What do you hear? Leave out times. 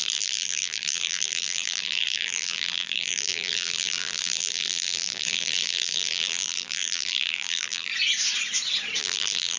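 A flock of budgerigars chattering: a dense, continuous stream of short, high chirps and squawks overlapping one another.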